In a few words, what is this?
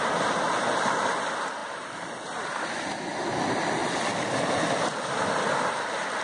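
sea waves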